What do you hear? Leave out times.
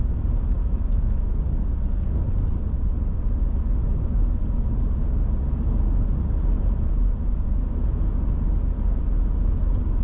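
Volvo 740 GL driving at a steady pace: a constant low rumble of engine and road noise, with no revving or change in pitch.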